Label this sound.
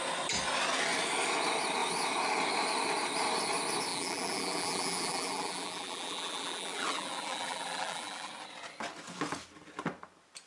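gas torch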